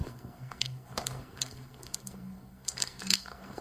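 Small clicks and crinkling from a blood pressure cuff and stethoscope being handled as a manual reading ends, with a quick cluster of crackles about three seconds in, over a faint low hum.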